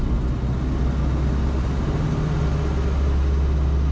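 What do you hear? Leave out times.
The 1987 Toyota Land Cruiser BJ73's turbocharged 13B-T four-cylinder diesel engine runs steadily while driving.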